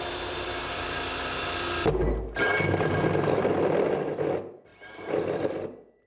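Cordless drill driving a hole saw through the plastic wall of a 55-gallon drum. The motor runs steadily at high speed for about two and a half seconds, then a louder, rougher cutting noise follows for about two seconds. Near the end it stops and starts in two shorter bursts.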